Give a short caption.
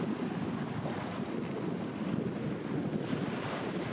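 Waves washing onto a sandy beach with wind buffeting the microphone.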